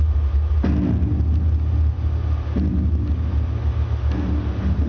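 Metal ceiling wires amplified through piezo contact microphones: a steady low drone, with a low ringing tone that starts with a faint click about three times and fades over a second or so.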